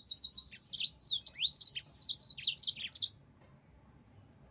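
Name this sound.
canary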